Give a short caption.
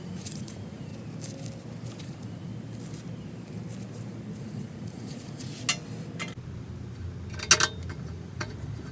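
Scattered sharp metallic clicks and taps of locking pliers and small metal fittings being handled while fitting parts on a live steam model locomotive, over a low steady hum.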